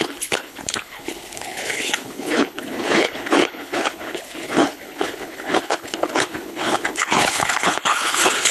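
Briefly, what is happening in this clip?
Close-miked crunching and chewing of shaved ice, a steady run of sharp, irregular crunches as mouthfuls of ice are bitten and ground.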